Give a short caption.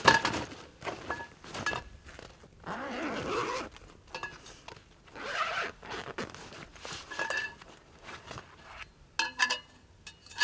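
Folding camp cot being unpacked and set up: zipping, rustling and scraping, with the metal frame clicking and giving a few sharp ringing clinks as it is unfolded.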